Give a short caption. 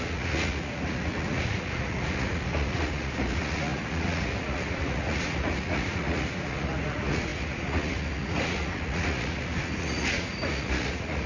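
Passenger train running over the Pamban rail bridge, heard from inside the carriage: a steady rumble of the train under way, with irregular clacks from the wheels.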